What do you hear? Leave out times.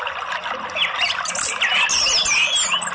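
Orange-headed thrush (anis merah) calls, many quick short curving chirps and twitters in bunches, over a steady rush of running water.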